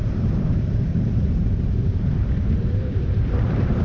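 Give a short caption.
Wind rushing over an action camera's microphone during paraglider flight: a loud, steady low rumble.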